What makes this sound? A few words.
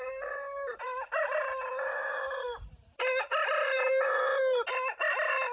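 rooster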